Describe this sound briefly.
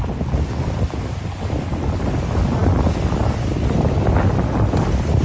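Wind buffeting the microphone, rising and falling unevenly, over the wash of waves on the beach.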